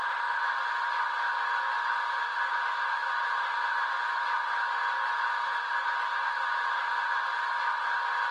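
Sound decoder in a model Class 46 diesel locomotive playing a recorded Sulzer diesel engine idling steadily through a small double iPhone speaker, which gives a thin, even hum with little bass.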